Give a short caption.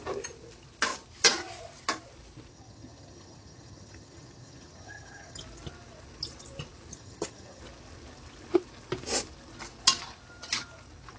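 Metal spatula scraping and knocking against a wok while stir-frying shrimp, tofu and bean sprouts, in bursts with quieter pauses between, over a light sizzle.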